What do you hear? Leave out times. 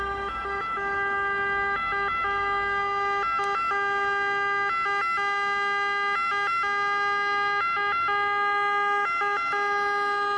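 Two-tone sirens of two fire trucks, an Iveco Stralis engine and an Iveco EuroFire ladder truck, sounding continuously as they pass, with truck engines running beneath.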